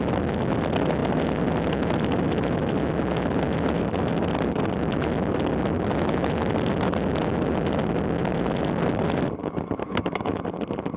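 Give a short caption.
Wind rushing over the camera microphone on a bicycle descending at speed: a loud, steady rumbling noise.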